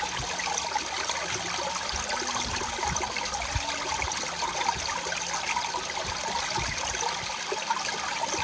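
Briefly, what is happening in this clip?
Water spilling down the edge of a ridged stone water-wall and splashing onto smooth pebbles and a drain grate: a steady trickling splash, with a few soft low bumps.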